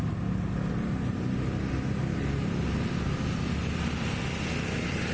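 A motor vehicle engine running steadily at low speed, with a hiss of air and road noise over it that grows a little brighter about four seconds in.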